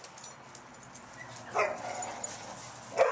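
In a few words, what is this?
dog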